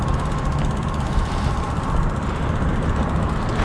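Bicycle rolling along, with a low rumble of tyres and wind and a fast, even ticking of the rear hub's freewheel as it coasts.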